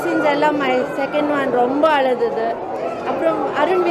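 Speech only: a woman talking without pause.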